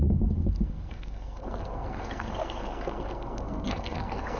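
Kayak paddling on calm water: a loud low thump at the start, then the steady wash and trickle of water off the paddle blades and hull.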